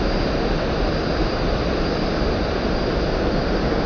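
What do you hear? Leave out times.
Waterfall's falling water rushing in a steady, even roar that does not change.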